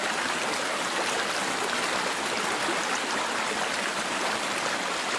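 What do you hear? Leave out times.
Water rushing and splashing over rocks in a cascading stream.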